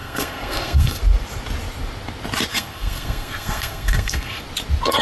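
Mostly quiet, with a few faint, sharp clicks and taps of tarot cards being handled and set down on a board's ledge.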